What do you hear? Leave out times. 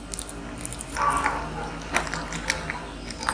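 Tabby cat chewing and biting turkey slices from a plate: an irregular run of quick, sharp clicks and smacks close to the microphone.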